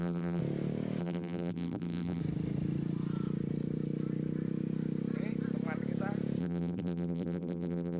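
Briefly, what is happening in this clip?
Small motorcycle engine running steadily, its pitch drifting slowly up and down.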